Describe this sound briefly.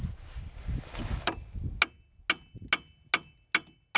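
Rapid metal-on-metal hammer strikes on a van's front steering knuckle, driving it off the old strut.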